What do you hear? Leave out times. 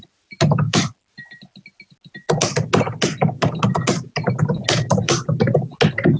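Rapid, irregular run of clicks and taps in bursts.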